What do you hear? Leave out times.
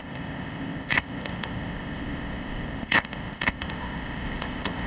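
Computer mouse clicking: several dozen sharp single clicks at irregular intervals, sometimes two in quick succession, over quiet room tone. Each click places a vertex of a line being traced in drawing software.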